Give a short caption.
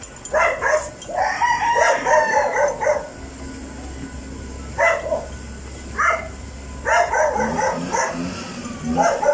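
Dogs barking repeatedly in short volleys.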